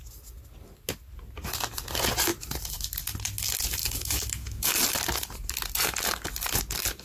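A foil trading-card pack wrapper being torn open and crinkled, a run of ripping and rustling that is loudest about four and a half seconds in.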